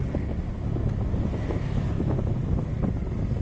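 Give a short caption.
Wind rushing over the microphone of a moving motorcycle, with the engine running steadily underneath along with road noise.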